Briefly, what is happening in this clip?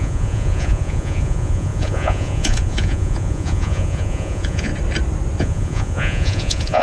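Scattered light metallic clicks and clinks of a hand tool and engine parts being handled in a car's engine bay, over a faint low hum.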